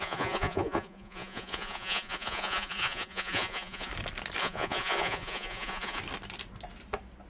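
A trading-card pack wrapper being torn open and crinkled by hand: irregular crackling and rustling that stops shortly before the end.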